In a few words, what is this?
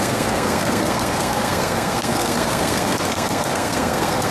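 water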